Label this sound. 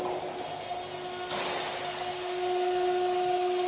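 CNC router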